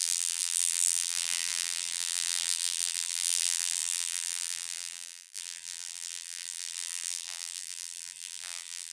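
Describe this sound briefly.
Spice-coated beef pieces sizzling as they fry in hot oil in a pan.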